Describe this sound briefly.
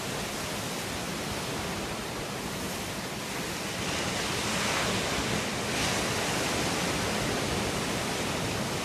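Steady wash of ocean surf on a rocky shore, with low wind rumble on the microphone.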